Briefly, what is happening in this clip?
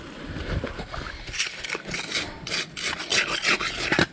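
Trowel scraping and packing wet concrete mix, scooped from a plastic bucket and worked around the base of a wooden post, with a gritty rasping sound.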